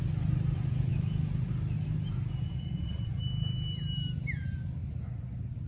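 A steady low rumble, with a bird whistling one long high note about two and a half seconds in, followed by two short downward-sliding notes.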